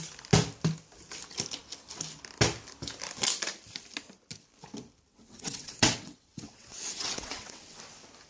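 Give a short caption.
Thin plastic water bottle crinkling and knocking against kitchen surfaces as it is handled and flipped.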